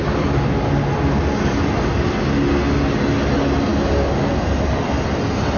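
Union Pacific double-stack intermodal well cars rolling past: a steady, loud rumble and clatter of steel wheels on rail, with a few brief high squeals from the wheels.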